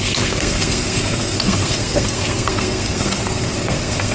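Onions, green chillies and curry leaves frying gently in oil in a pan: a low steady sizzle with a few faint clicks.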